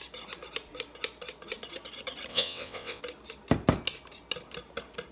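Metal wire whisk beating thick batter in a ceramic bowl, its wires clicking against the bowl several times a second as the lumps are whisked out. A pair of heavier knocks about three and a half seconds in.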